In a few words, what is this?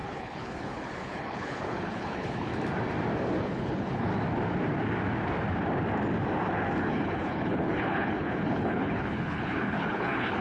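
jet airliner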